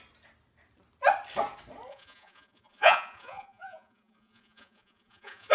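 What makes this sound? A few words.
dog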